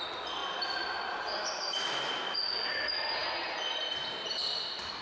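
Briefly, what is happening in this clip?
Basketball play in a gym that echoes: many short, high squeaks of shoes on the wooden court and the ball bouncing, with voices calling in the background.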